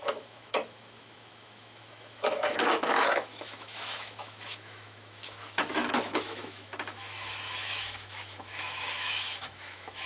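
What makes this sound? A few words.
axe stropping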